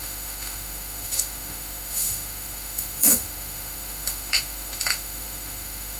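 Small metallic clicks of a screwdriver on the screws and metal housing of a head-drum motor stator as it is unscrewed: one sharp click a little over three seconds in, then two fainter ones.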